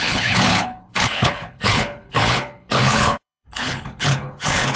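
Milwaukee M18 Fuel cordless impact driver running in the 17 mm factory bolts that hold a steel skid plate, in a quick string of about nine short bursts, each a second or less.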